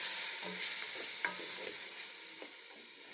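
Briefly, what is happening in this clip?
Beef with onions and freshly added tomatoes sizzling in an aluminium pot while a wooden spoon stirs and scrapes through it in repeated strokes.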